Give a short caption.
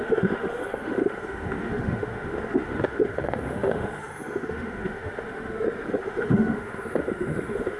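Rushing surface water.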